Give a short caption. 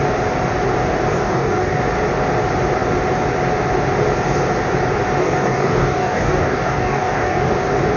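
Steady mechanical hum and hiss with a constant mid-pitched tone, unchanging throughout.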